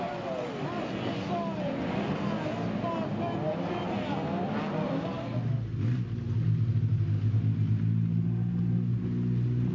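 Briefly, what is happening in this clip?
Banger race cars' engines revving up and down as they race.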